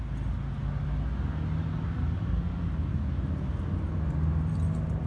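Steady low rumble of road traffic, with a few faint ticks about four and a half seconds in.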